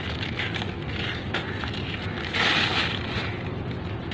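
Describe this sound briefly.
Dry lumps of reused cement crumbled and broken by hand over a plastic sheet, making a gritty crunching crackle.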